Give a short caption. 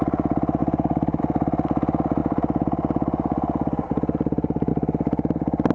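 Enduro motorcycle engine running steadily under way, its pitch drifting a little.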